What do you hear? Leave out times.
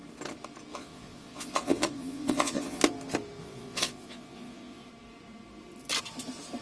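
Small metal parts and hand tools being handled, giving irregular clinks, clicks and taps.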